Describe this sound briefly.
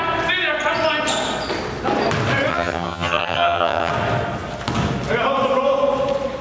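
Game sound of a basketball being dribbled and bouncing on a gym floor, with players' voices in a large, echoing gymnasium.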